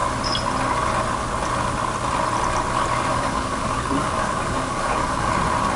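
Aquarium water bubbling steadily, with a faint low hum underneath.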